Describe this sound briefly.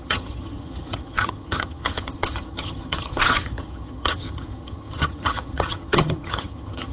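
An oracle card deck being shuffled by hand: a steady patter of soft card clicks and flicks.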